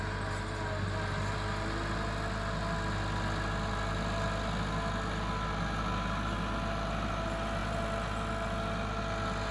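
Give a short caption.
Massey Ferguson 385 tractor's four-cylinder diesel engine running steadily under load while it pulls a laser land leveler. It grows steadily louder as it approaches.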